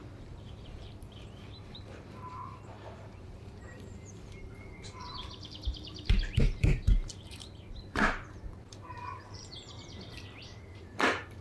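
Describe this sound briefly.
Knife slicing raw chicken fillet on a wooden cutting board, the blade knocking on the wood now and then.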